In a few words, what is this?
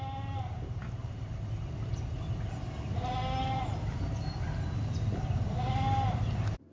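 animal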